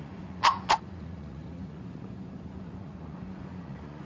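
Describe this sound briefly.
Diesel freight locomotives approaching in the distance: a steady low engine drone.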